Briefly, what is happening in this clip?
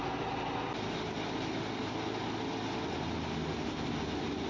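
Miniature model thresher running steadily, its drive pulley and threshing drum turning as it threshes wheat, giving a continuous mechanical hum.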